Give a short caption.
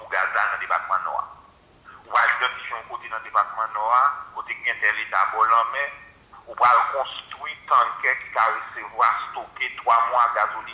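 A person talking continuously in short phrases, played back through a mobile phone's speaker held up to a microphone, so the voice sounds thin and tinny.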